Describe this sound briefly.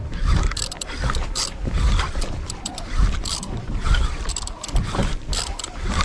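Spinning reel being cranked and handled, with irregular clicks and knocks, over an uneven low rumble.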